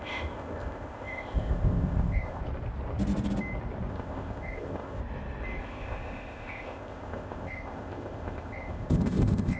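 Bedside patient monitor beeping a short high tone about once a second, in a steady heartbeat rhythm, over a low rumbling drone. A brief louder noise comes twice, about three seconds in and again near the end.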